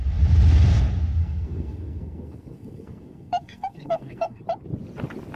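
A low wind rumble on the microphone swells and fades. About three seconds in, a bird gives five short, evenly spaced chirps in quick succession.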